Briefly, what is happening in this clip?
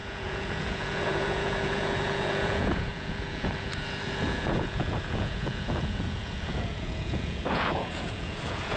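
A 50 cc scooter engine running steadily while riding, under a heavy low rush of wind on the microphone.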